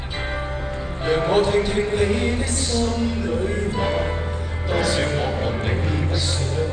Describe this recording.
event activity of the Tiananmen Square protests, A Hong Kong students are singing, Sony PCM D50 + Soundman OKM II